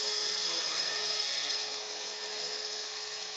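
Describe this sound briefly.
Shop vacuum running steadily: a loud motor whine over a strong rush of air.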